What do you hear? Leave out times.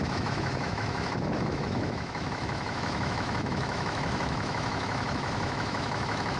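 Renault Magnum truck's MIDR 06.24.65 six-cylinder diesel engine.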